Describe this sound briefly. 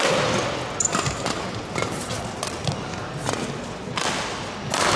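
Badminton rackets striking the shuttlecock during a fast doubles rally: a run of sharp cracking hits.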